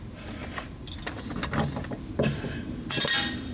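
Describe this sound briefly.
Pipe wrench clicking and clinking against a threaded steel pipe fitting as the fitting is turned onto the pipe: irregular sharp metallic clicks.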